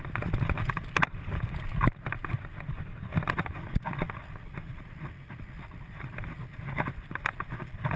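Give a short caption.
Mountain bike ridden fast over dirt singletrack: a steady rumble of tyres and wind on the microphone, with constant small rattles and knocks as the bike runs over bumps.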